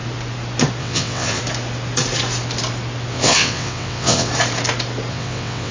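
Tarot cards handled on a tabletop: an uneven series of light taps and card clicks as cards are taken from the deck and laid down, over a faint steady low hum.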